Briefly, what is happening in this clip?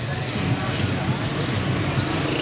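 Busy town street noise: motorcycle and tricycle engines running and passing, with people's voices in the background.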